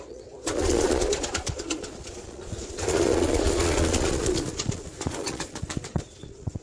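A young pigeon being handled and lifted out of its straw-lined wooden nest box: rustling, scuffing and clicks of the bird and hand against the straw and box, with a louder stretch of rustling about two and a half seconds in. Pigeons coo in the loft.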